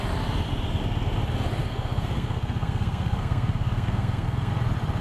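Small motorbike engine running steadily while riding, with a rapid low pulsing and a steady hiss of road noise.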